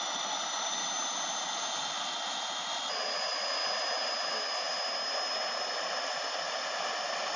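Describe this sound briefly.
Model gas turbine (Jakadofsky Pro 6000) of a large scale RC Gazelle helicopter running on the ground, a loud steady whine and hiss.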